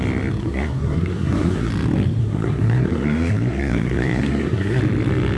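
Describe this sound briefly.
A pack of YCF pit bikes racing together, their small single-cylinder four-stroke engines revving up and down with throttle and gear changes, several bikes overlapping.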